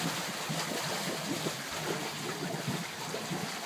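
Storm water rushing and gurgling steadily into a catch basin: roof runoff draining through a rain leader pipe just thawed from ice.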